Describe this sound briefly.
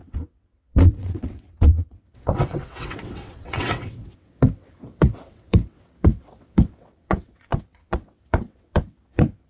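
Hand-tool work.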